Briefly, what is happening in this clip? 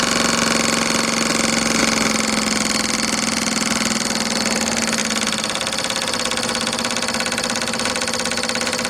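Small double-acting oscillating steam engine, built from a casting kit, running at high speed on steam. Its exhaust beats come so fast that they run together into a steady mechanical buzz.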